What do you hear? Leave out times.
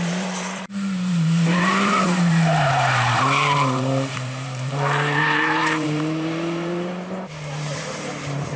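Hatchback race cars driven hard through tight bends one after another, engines revving up and down with gear changes. The tyres squeal in several bursts as they slide through the corners.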